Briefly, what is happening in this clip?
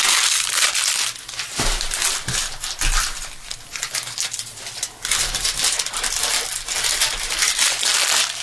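Plastic trading-card pack wrappers crinkling and tearing as they are handled, in uneven spells.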